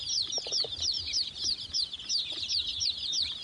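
A brood of young chicks peeping all together: a steady stream of high, short, falling cheeps, several a second and overlapping.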